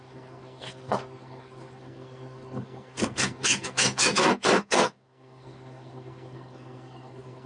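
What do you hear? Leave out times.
Cordless drill/driver sinking screws into plywood: two bursts of rapid stuttering, rasping pulses, each growing louder and stopping abruptly as the screw seats. A single click comes shortly before the first screw.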